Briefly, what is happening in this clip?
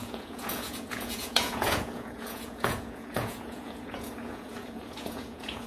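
Wooden spoon stirring macaroni shells in a metal pot, with scattered light knocks and scrapes against the pot's side. A faint steady low hum runs underneath.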